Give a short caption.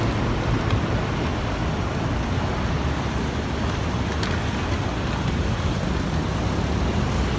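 City road traffic: a steady wash of car and bus engines and tyres.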